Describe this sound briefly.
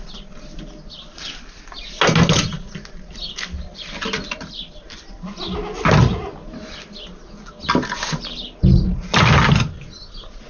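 Goats bleating now and then amid scattered knocks and clatter.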